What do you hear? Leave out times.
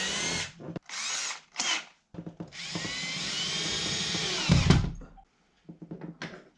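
Cordless drill run in short bursts into a log wall at the flange of an iron pipe shelf bracket, its motor speeding up and slowing down with the trigger.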